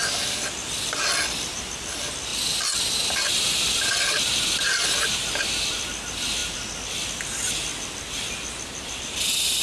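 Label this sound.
knife chopping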